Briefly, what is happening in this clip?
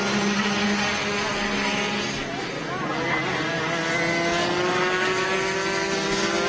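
Rotax 125 cc two-stroke kart engines running at race speed as karts pass.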